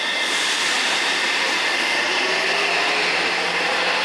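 Electric metro or commuter train running at the platform, a continuous rumble and hiss with a steady high whine. About halfway through, a lower whine comes in and rises steadily in pitch.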